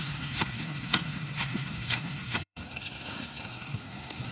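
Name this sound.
knife chopping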